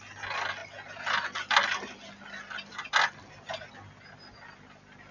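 Bicycles rolling along, with irregular ticking and rattling clicks; a faint steady low hum underneath.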